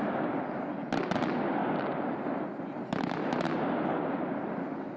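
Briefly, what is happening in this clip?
Fireworks shells bursting in a series of sharp bangs.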